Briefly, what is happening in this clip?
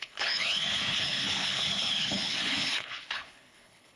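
Handheld power drill running at high speed with a larger bit, boring the traction-stud holes through the aluminum tubes of a snowmobile running board frame.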